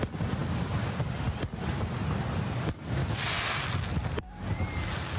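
Aerial fireworks display: shells bursting with repeated sharp bangs over a steady low rumble, with a hissing burst about three seconds in.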